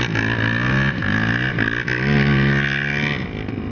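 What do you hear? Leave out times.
Single-cylinder four-stroke engine of a Honda sport quad revving up and down as it accelerates and shifts through the gears, with wind rush and gravel noise.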